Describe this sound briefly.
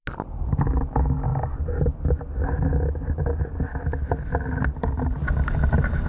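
Muffled underwater sound picked up by a camera held below the surface of a fish pond: a steady low rumble with scattered small clicks and knocks.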